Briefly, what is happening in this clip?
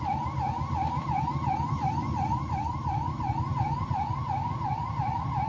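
Police siren in a fast, repeating yelp over the rumble of several police motorcycles riding slowly in a group.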